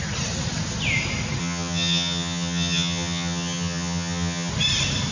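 Short, high bird calls over a steady low hum: a downward-sweeping call about a second in, then clipped calls with several overtones, twice in quick succession and once more near the end.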